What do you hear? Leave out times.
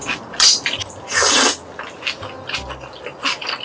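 A person slurping black bean noodles (jjajangmyeon).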